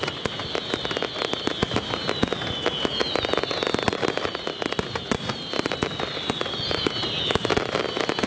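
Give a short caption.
Aerial fireworks display at full barrage: a continuous rapid string of bangs and crackling with no pauses, overlaid by repeated high whistles that fall in pitch.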